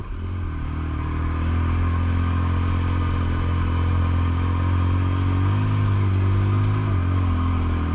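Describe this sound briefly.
Yamaha YXZ 1000R side-by-side's three-cylinder engine running steadily on a dirt trail, its pitch shifting up and down.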